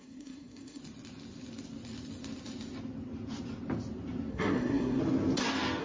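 Hammer striking the fresh weld seam of a steel air compressor tank to chip off slag: two sharp metallic strikes about half a second apart near the end, with the tank ringing after them. Before the strikes a steady workshop noise grows gradually louder.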